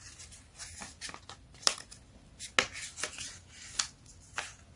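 A sheet of origami paper being folded in half and creased by hand: faint rustling with scattered short crisp clicks as the fingers press the fold flat.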